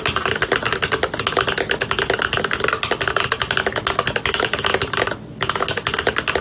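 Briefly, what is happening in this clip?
Fast continuous typing on an Idobao ID80 V1 mechanical keyboard with lubed Gateron Milky Yellow linear switches, lubed Everglide stabilizers and Akko keycaps: rapid overlapping keystrokes with a few brief pauses.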